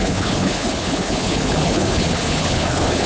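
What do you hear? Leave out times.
Steady low rumble and hiss of a passenger boarding bridge at an airport, with a faint steady whine running through it.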